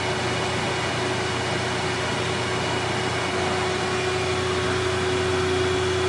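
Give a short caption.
Sanitaire SC5815A commercial wide-track upright vacuum cleaner running steadily on carpet: a constant motor whine over a low hum.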